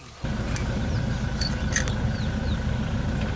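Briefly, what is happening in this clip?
A few short bird chirps.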